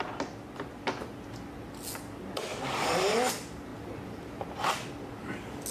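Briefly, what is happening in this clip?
Ceramic window tint film being pulled off its roll and handled: rustling and crinkling of the plastic sheet with scattered clicks and knocks.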